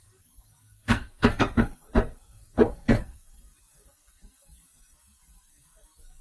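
Six knocks rapped out in an uneven rhythm over about two seconds: a secret knock pattern being entered for a piezo-sensor knock detector to record.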